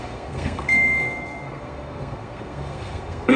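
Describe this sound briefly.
Short, sharp vocal bursts from people, like coughs or held-back laughs.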